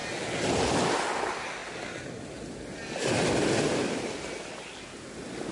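Sea waves washing onto the beach: two louder surges of surf, about half a second in and again about three seconds in, over a steady wash.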